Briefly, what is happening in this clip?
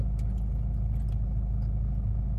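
Car engine idling, heard inside the cabin as a steady low hum, with a few faint clicks.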